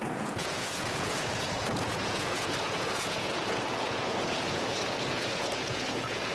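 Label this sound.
plastic packaging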